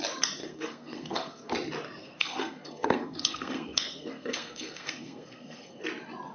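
Eating sounds: chewing and lip smacks, with fingers picking at grilled chicken inasal on plates, heard as irregular short clicks and smacks.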